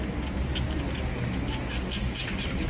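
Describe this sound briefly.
Quick, irregular clicks and scrapes of a small metal hand tool working on a phone's circuit board during RAM chip rework, over a steady low hum.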